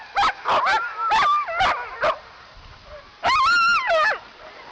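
Sled dogs barking and yelping: a quick run of short, high yelps in the first couple of seconds, then one longer drawn-out yowl about three and a half seconds in.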